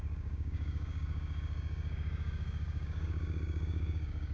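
Moto Guzzi transverse V-twin engine idling steadily as it warms up, getting a little louder for about a second about three seconds in.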